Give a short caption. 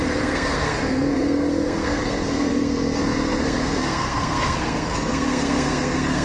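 KTM 350 XC-F's single-cylinder four-stroke engine being ridden on a dirt trail, its pitch rising and falling continually with the throttle and gear changes.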